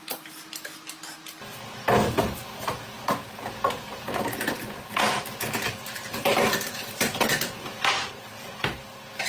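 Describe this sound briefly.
Sharp knocks and clicks of wooden boards, dowels, clamps and tools being handled during a glue-up of a natural-wood panel, denser in the last part.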